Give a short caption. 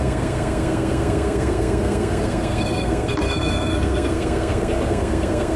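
Steady background hum made of several held tones.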